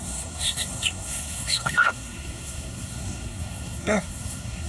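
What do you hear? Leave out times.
Farmyard poultry calling, with scattered short high chirps.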